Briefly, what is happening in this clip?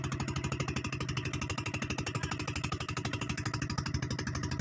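Honda engine of an outrigger pumpboat running steadily under way, a loud, rapid, even beat.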